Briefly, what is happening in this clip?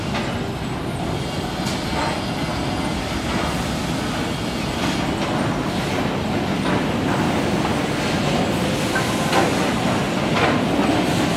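Woodworking factory machinery running: a steady mechanical hum and hiss with scattered knocks and clatter of wood, growing gradually louder.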